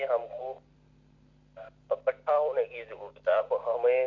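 A man speaking in two stretches with a pause of about a second between them, over a steady low electrical hum.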